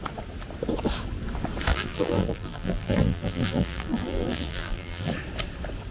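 French bulldogs gnawing on a wooden stick: scattered crunching clicks of the wood between their teeth, with short low sounds from the dogs as they chew.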